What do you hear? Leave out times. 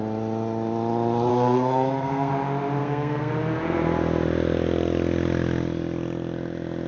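Motorcycle engines passing through a hairpin bend in a series of short takes, each bike running on and off the throttle.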